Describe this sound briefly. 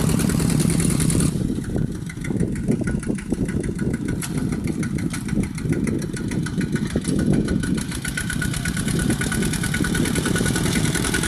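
Kubota walking tractor's single-cylinder diesel engine running steadily under load as it pulls a disc ridger through dry soil.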